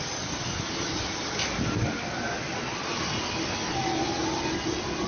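Traffic driving through a flooded street, tyres washing through standing water over a steady hiss. A faint siren wails, falling and rising, in the second half.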